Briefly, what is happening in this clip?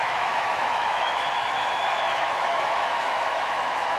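Large audience applauding and cheering after an a cappella performance.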